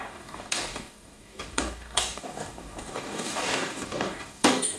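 Trimmer-kit packaging being handled and unpacked: rustling with a few sharp knocks, the loudest about four and a half seconds in.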